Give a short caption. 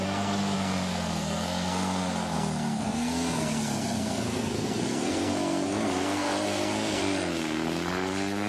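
Racing sidecar outfits' engines at full throttle, the pitch climbing through each gear and dropping at every shift and at braking as the machines go past, over and over.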